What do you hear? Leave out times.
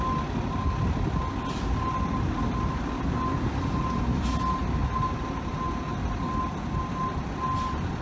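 Fire department ladder truck reversing slowly: its backup alarm beeping steadily over the low rumble of the diesel engine, with a few short sharp clicks.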